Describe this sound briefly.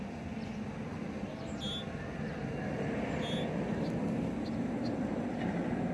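Steam locomotive standing at rest.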